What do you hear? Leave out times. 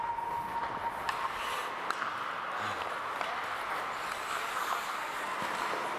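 Ice hockey in play heard on the ice.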